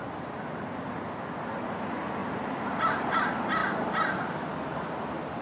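A crow cawing four times in quick succession, about a second long in all, over a steady low background hum.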